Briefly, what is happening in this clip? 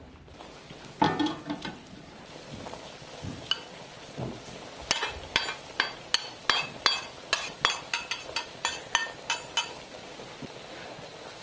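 Metal spatula knocking and scraping in an iron wok.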